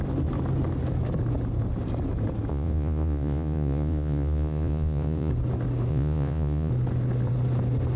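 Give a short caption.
Nissan Skyline DR30 RS Turbo's FJ20ET turbocharged four-cylinder engine running under way.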